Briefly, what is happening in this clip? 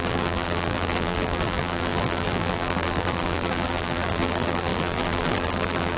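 Loud, even hiss of static noise that never changes, with no other sound in it.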